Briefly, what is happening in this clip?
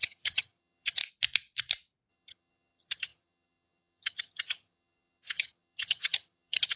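Black retractable ballpoint pen's push-button clicked repeatedly under the thumb: sharp, bright clicks in pairs and quick runs of several, with short pauses between groups.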